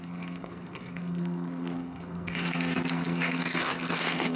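Dry fallen leaves and gravel crunching and rustling underfoot, starting about halfway through and loud, over a faint steady low hum.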